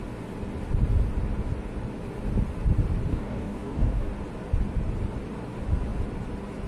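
Felt-tip marker writing on paper, over a steady low rumble and hiss with irregular soft thumps.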